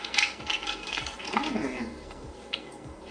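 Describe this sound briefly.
Eating and drinking sounds: papaya juice sipped through a straw from a plastic cup of ice.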